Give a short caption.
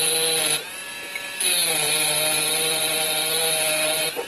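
Small electric rotary tool with a diamond tip grinding into glass while engraving: a steady high motor whine with a gritty hiss. It is broken by several short pauses.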